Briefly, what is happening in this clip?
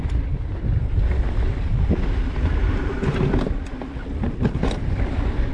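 Wind buffeting the microphone while a mountain bike rides a dirt trail, with a steady low rumble of tyres and scattered clicks and rattles from the bike.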